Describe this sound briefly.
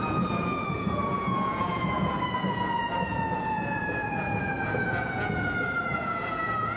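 A siren wailing in long slow cycles.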